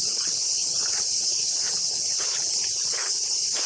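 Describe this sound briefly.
A steady, high-pitched chorus of cicadas buzzing without a break, the loudest sound throughout.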